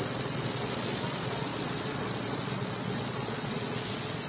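Insect chorus: an unbroken, steady high-pitched drone.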